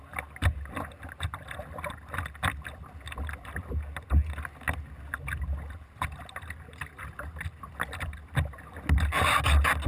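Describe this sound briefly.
Double-bladed kayak paddle strokes dipping and pulling through pool water, with irregular splashing and dripping.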